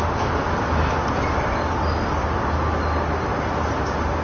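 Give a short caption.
Steady low rumble and noise of a moving aerial tramway cabin, heard from inside the cabin.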